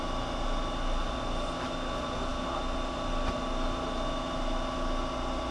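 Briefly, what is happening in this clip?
Steady machine hum, several constant tones over a low rumble, even in level throughout.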